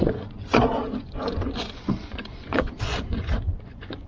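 Irregular knocks, clatters and scrapes of gear and a shot armored catfish being handled on a plastic kayak deck, with the loudest scrapes about two and a half seconds in.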